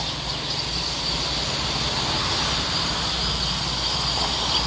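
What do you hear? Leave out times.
Outdoor birds chirping and calling in short high notes.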